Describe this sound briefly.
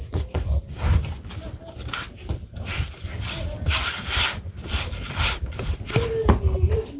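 Hands kneading and pressing a floured, buttery dough on a plastic cutting board: irregular rubbing strokes and soft thuds as the dough is worked and pushed into a ball.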